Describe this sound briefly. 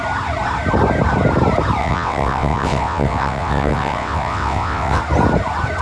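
Vehicle siren wailing slowly.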